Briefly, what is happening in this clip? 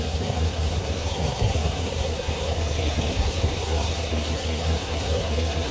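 Chevy Silverado 3500HD engine idling steadily, heard up close under the open hood.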